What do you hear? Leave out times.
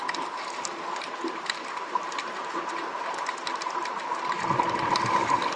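Scuba diver breathing through a regulator underwater.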